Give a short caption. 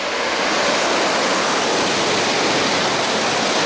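E2 series Shinkansen passing at speed on a rain-soaked track, throwing up spray.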